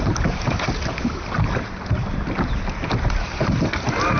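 Wind on the microphone aboard a fishing boat, with irregular knocks and low thumps on the boat. A short wavering tone comes near the end.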